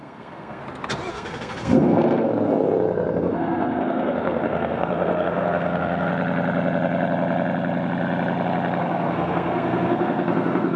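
Ford Mustang GT's 5.0-litre V8 cold-started about two seconds in: it catches with a loud flare of revs, then settles into a steady idle.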